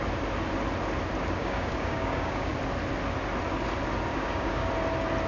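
Steady rain with a low rumble. From about four and a half seconds in, the faint steady whine of an approaching WDP4 diesel locomotive grows in over it.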